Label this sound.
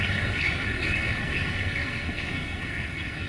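bird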